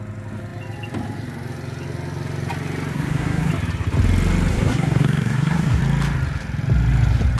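Small motorcycle engine running as the bike is ridden in, getting louder about three to four seconds in, with its pitch rising and falling as the throttle is worked.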